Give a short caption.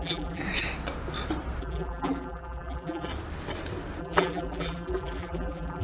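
Wire whisk beating thick chocolate cake batter in a glass bowl, mixing out the lumps.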